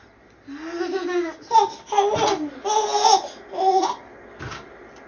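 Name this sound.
child laughter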